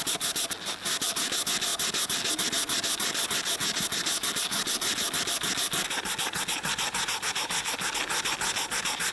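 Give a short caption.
Hand sanding of a Tibetan Mastiff canine tooth with an abrasive.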